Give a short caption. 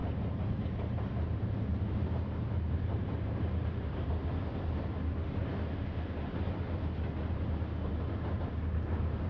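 Freight train hauled by CSX diesel locomotives crossing a steel truss bridge, a steady low rumble of engines and rolling wheels.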